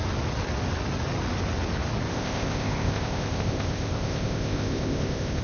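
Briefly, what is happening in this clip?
Steady rushing noise of a Tu-160's four NK-32 turbofan engines and airflow in flight, picked up by a camera mounted on the aircraft's back.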